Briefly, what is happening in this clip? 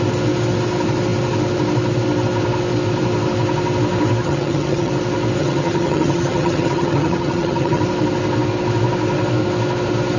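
Pen-turning lathe running at a constant speed with a steady motor hum, a resin pen blank spinning between centres while it is finished by hand.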